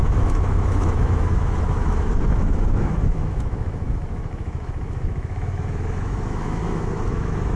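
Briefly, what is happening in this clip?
Motorcycle being ridden.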